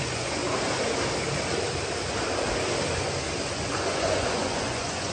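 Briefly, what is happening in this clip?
Creek water running through a cave: a steady, even rushing sound.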